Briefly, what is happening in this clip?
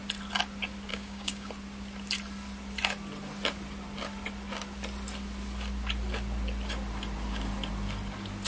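Close-miked chewing and crunching of grilled egg-filled frog, with many small wet crunches and mouth clicks over a steady low hum.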